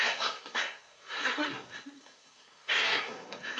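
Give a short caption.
A teenage girl sobbing.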